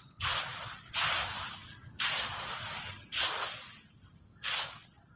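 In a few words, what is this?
broom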